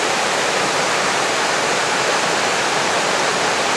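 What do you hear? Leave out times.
Sable Falls, a waterfall cascading down rock ledges, making a steady rushing hiss with little low rumble.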